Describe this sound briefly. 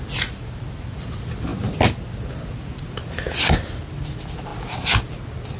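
Magic: The Gathering cards being handled in the hand.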